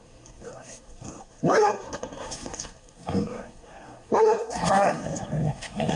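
Basset hounds barking at each other as they scuffle: a handful of loud, sharp barks, the loudest about one and a half seconds in and about four seconds in, with smaller barks between.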